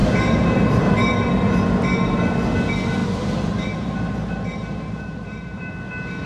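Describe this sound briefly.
Diesel freight locomotives rolling slowly past at close range, engines running, with wavering wheel-squeal tones over the rumble.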